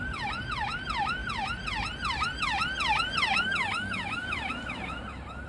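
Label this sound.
siren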